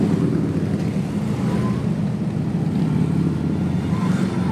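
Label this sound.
motorcycle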